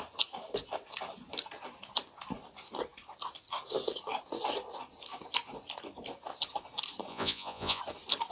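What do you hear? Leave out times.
Close-up eating sounds of people eating rice, dal and fried vegetables by hand: wet chewing and lip-smacking, a dense, irregular run of short clicks.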